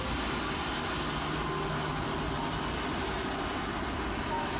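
Steady engine noise from jet airliners taxiing at low thrust.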